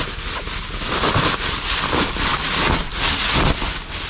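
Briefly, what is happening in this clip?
Dry grass and reed stalks rustling and crackling in quick, irregular handfuls as they are pushed and woven into a duck blind's grass covering, with a low rumble of wind on the microphone underneath.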